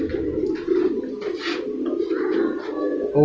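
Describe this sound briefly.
A loft full of domestic pigeons cooing together, a continuous overlapping cooing chorus.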